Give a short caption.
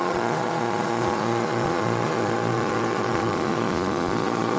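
Two Lagenda electric balloon inflators (B221 and B231) running together as they inflate long 350-size twisting balloons: a steady motor hum with a clear pitch.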